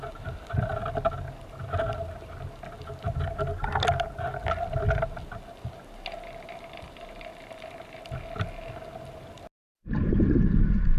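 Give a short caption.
Underwater recording with a steady motor hum, as of a boat engine heard through the water, over a low rumble and scattered clicks.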